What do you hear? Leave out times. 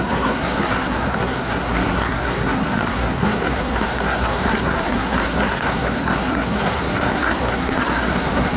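Steady background hum and hiss with scattered faint clicks and taps.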